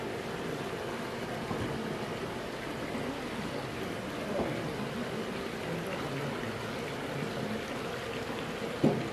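Water in an aerated koi holding tub making a steady rushing splash, with one short, louder knock near the end.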